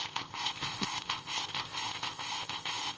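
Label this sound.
dog lapping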